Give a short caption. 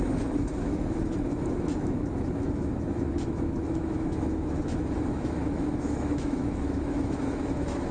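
Jet engine and cabin rumble inside a Boeing 787-8 Dreamliner on the ground, with a steady hum.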